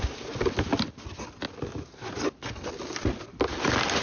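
Cardboard shipping box being opened: flaps folded back and crumpled kraft packing paper crinkling and rustling under the hands, with a few light knocks, loudest near the end.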